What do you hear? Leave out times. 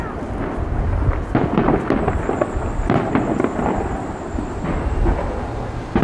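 Fireworks going off.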